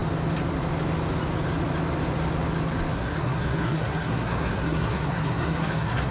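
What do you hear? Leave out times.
Tractor engine running steadily under PTO load, driving a forage wagon's beaters and conveyor as they unload chopped corn silage into a silage bagger.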